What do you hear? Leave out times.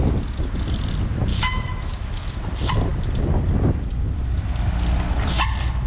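Trials bike hopping on a brick wall edge: a series of sharp knocks as the tyres land, with a few brief squeaks, over a steady low street rumble.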